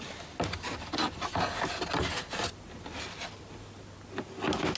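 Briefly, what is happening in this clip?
Handling noise from tools in a moulded plastic tool case: light clicks, taps and rubbing of hard plastic and metal.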